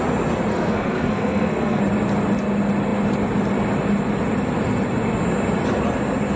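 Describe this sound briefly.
Steady loud roar of fluid being pumped under pressure through a circulation sub's bypass valve on a test rig, with a thin high whine over it throughout.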